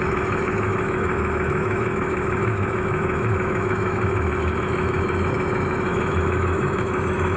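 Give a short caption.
Large bus diesel engine running steadily at low revs, with a steady tone held over the rumble.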